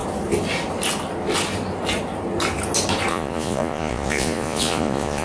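Close-miked eating sounds: wet chewing and smacking of mouths, with irregular soft clicks, as fried rice and chicken are eaten by hand.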